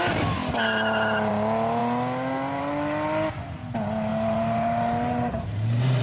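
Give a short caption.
BMW E36 race car's engine launching hard and accelerating through the gears.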